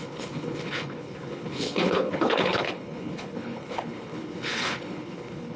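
Haircutting tools and objects being handled on a small table: a cluster of sharp clattering knocks about one and a half to two and a half seconds in, then a short hiss about four seconds in.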